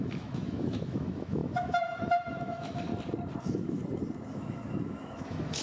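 FS E.656 electric locomotive rolling slowly into the station with a low rumble. About one and a half seconds in, its horn sounds one steady note for about a second and a half. A short hiss near the end.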